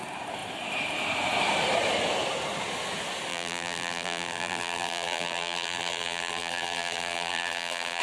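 Container freight train's wagons rolling past: a steady rushing noise of wheels on rail that grows louder about half a second in and stays loud.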